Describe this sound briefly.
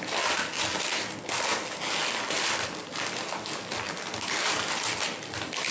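Cellophane casing crinkling and rustling in the hand as chicken mince is spooned into it, in a run of irregular crackles, with a metal spoon scraping the stainless steel bowl.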